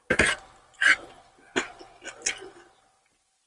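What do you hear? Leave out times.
Close-miked chewing of rice and fish, heard as irregular wet mouth clicks and smacks.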